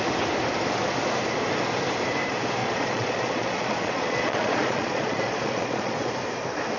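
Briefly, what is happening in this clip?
Freight train of tank wagons hauled by an EF210 electric locomotive rolling past on the tracks.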